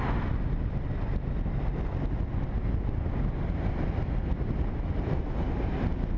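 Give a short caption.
Steady rush of wind buffeting the microphone on a motorcycle riding at road speed, over engine and road noise.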